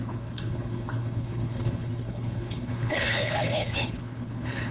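A woman's short burst of laughter about two and a half seconds in, with a breathier follow-up near the end, over a faint steady hum.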